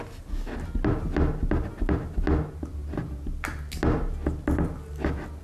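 Irregular sharp knocks and clicks, about a dozen, from slime-making at a table: a spoon knocking and scraping against a glass bowl while stirring slime, and a plastic glue bottle being squeezed and handled.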